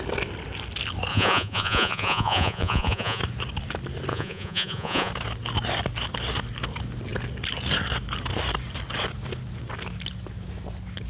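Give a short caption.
Blended ice crunched and chewed in the mouth: irregular crisp crunches.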